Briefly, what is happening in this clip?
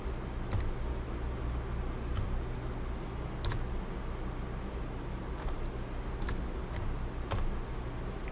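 Keystrokes on a computer keyboard as numeric angle and distance values are typed in: scattered single taps and short runs of a few keys, over a faint steady hum.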